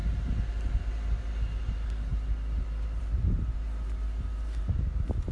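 Wind buffeting the microphone with irregular low rumbling thumps, over a faint steady machine hum.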